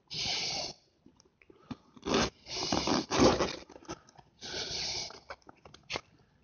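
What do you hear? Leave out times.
Zipper on a small Roswheel bike saddle bag being pulled open in several short bursts, mixed with the crinkle of the plastic packing inside as the bag is handled.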